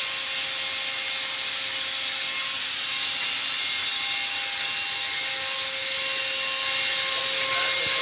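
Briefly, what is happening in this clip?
Five-axis machining center's spindle turning a carbide ball-nose end mill at 6,000 rpm while high-speed milling a metal impeller. It makes a steady cutting whine with a high hiss, and several held tones that drop in and out as the cut moves over the blades.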